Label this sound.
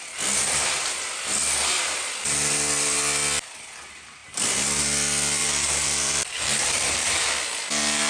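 power tool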